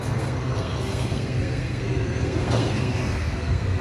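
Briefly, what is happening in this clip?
Norfolk Southern double-stack intermodal train's well cars rolling past: a steady rumble of steel wheels on rail.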